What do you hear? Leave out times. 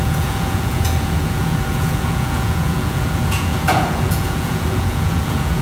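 Steady low rumble of commercial-kitchen wok burners and the extraction hood above them, with a few sharp metallic clanks of a ladle against a wok.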